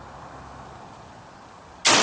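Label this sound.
rifle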